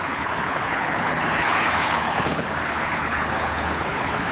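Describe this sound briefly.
Ambulance engine running as it pulls out, over steady street traffic noise.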